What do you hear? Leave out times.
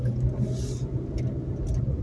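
A car's engine and road noise heard from inside the cabin while driving.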